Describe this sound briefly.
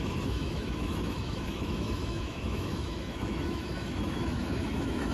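Covered hopper cars of a freight grain train rolling past: a continuous rumble and clatter of steel wheels on the rails.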